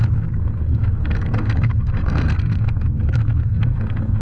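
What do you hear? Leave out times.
4x4 off-road vehicle driving along a rough gravel and dirt forest track: a steady low engine rumble with frequent knocks and rattles as it goes over the bumps.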